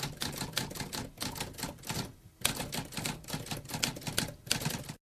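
Typewriter typing: a quick run of keystroke clacks with a short pause about halfway through, stopping abruptly about four and a half seconds in.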